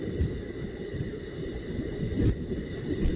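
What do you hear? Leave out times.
Wind buffeting an outdoor webcam microphone: an uneven low rumble, with a few short knocks.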